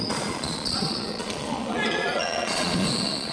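Badminton rally: several sharp racket strikes on the shuttlecock and sports shoes squeaking on a wooden court floor, echoing in an indoor hall. A player's voice calls out briefly in the second half.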